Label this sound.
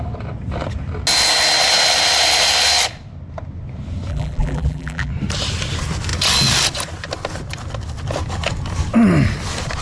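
power ratchet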